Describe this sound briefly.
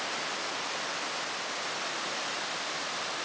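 Muddy floodwater of the Guastatoya River pouring over a low concrete dam, a steady rushing sound without break; the river is running high the day after a flood.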